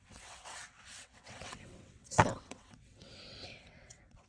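Paper rustling as a textbook and a notebook are handled, with one sharp knock about two and a half seconds in.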